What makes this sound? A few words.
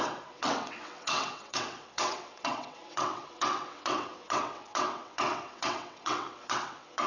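adze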